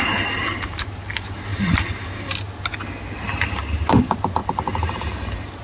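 Small plastic and metal parts of a solder paste dispenser clicking and knocking as they are handled on a workbench. The loudest knock comes about four seconds in, followed by a quick run of fading clicks.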